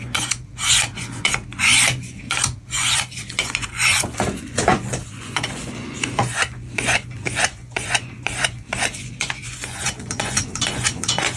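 An S90V steel knife blade scraped in quick strokes across a Work Sharp Field Sharpener, a dry rasping scrape with each stroke, about two or three strokes a second.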